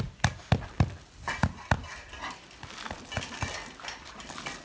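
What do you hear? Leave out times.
Dogs eating.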